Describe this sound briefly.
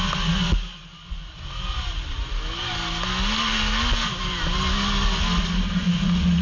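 Yamaha YXZ1000R side-by-side's three-cylinder engine driving along under throttle, its note rising and falling. The sound dips briefly about half a dozen times as the throttle comes off, with wind noise on the open cab's microphone.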